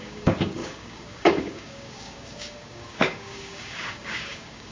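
Three sharp knocks of cupboard doors or drawers being shut while clothes are fetched, the first about half a second in and the last a little after three seconds.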